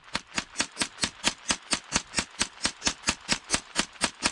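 Ruger 10/22 semi-automatic .22 LR rifle firing CCI Blazer 40-grain round-nose rounds in rapid, steady semi-auto fire, about four to five sharp shots a second, more than twenty in all. Every round goes off with no misfire, which shows the ammunition is sound.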